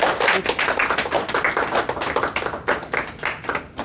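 A small audience applauding at the end of a lecture, individual claps distinct, thinning out near the end.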